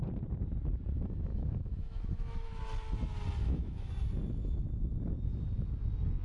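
Compass Atom 500 electric RC helicopter, Kontronik Minipyro motor, making a high-speed pass: its rotor and motor whine swells about two and a half seconds in and falls in pitch as it flies by. Heavy wind noise on the microphone runs under it.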